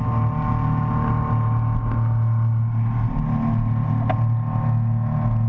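Motorboat engine running steadily at speed while towing a tube: a constant low drone over the rushing wash of the wake.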